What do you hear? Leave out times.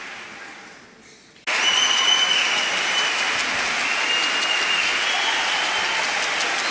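Large concert-hall audience applauding, with whistles rising above the clapping.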